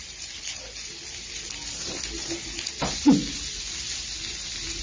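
Steady sizzling hiss of food cooking on a barbecue grill, with a short voice sound about three seconds in.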